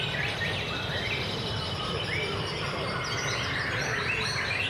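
White-rumped shama (murai batu) singing a continuous, fast run of varied chirps and whistles, mixed with other birdsong over a steady low background din.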